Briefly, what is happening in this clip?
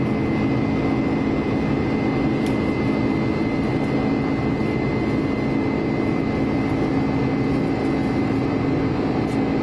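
Steady drone of a Boeing 747-400's Pratt & Whitney PW4056 turbofans and rushing air, heard inside the cabin, with an even low hum running through it.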